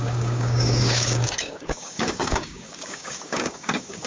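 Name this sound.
drill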